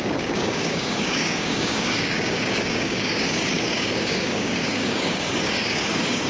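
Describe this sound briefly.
Boat engine running steadily at cruising speed, with wind and water rushing past the hull.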